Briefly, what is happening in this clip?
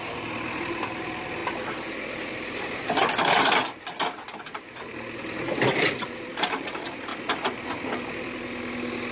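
JCB backhoe loader's diesel engine running steadily while the backhoe bucket digs and dumps earth, with scattered sharp knocks and clatters as it works.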